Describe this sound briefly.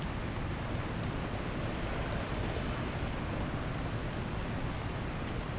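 Steady rain, an even hiss with a fine patter of drops.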